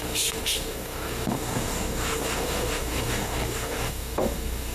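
A trigger spray bottle squirting cleaner onto a fiberglass RV roof in a few quick hissy bursts, then a cloth rubbing over the roof, with two dull knocks.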